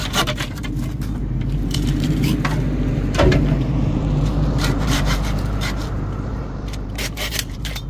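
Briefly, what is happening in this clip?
Small hand saw cutting through dry bamboo poles: fast rasping strokes in short runs, with pauses between them.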